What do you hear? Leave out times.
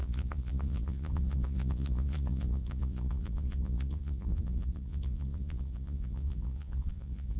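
Heavy wind rumble on the microphone along with quick, even footfalls of running shoes on an asphalt road during an uphill sprint.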